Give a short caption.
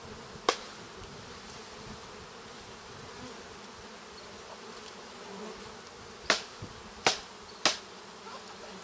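Honey bees from the packages buzzing steadily in large numbers around the hive. Several sharp knocks sound over it.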